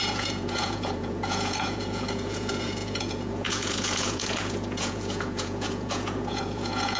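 Bark-chip orchid potting media being scooped by hand from a metal tin and dropped into a plastic pot: several short spells of clicking and rustling as the chips clatter against the tin and the pot.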